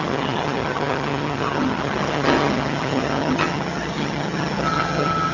Ln., Sec., Xingnan Rd., Zhonghe Dist. - Walking in the market
Walking in the market, Suspension of business in the market, Sony ECM-MS907+Sony Hi-MD MZ-RH1
New Taipei City, Taiwan, 14 February 2012